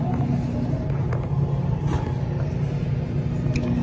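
Muffled low rumble of fingers rubbing over a phone's microphone, over a steady low hum, with a few faint clicks.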